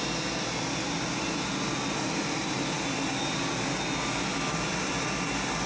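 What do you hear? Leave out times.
Doosan Mynx 5400 vertical machining center powered up and idling, spindle not turning: a steady mechanical hum with a few faint constant tones running through it.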